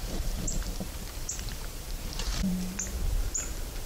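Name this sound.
bird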